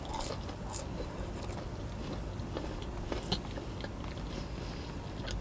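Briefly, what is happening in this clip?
A person chewing and biting a burger close to the microphone.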